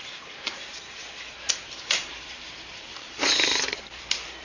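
Hands slapping and clapping together in a quick multi-part handshake: a few sharp, separate slaps, with a short rustling burst a little past the middle.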